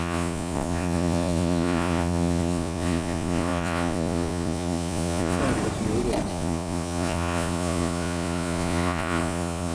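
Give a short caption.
Automatic carton packing machine running.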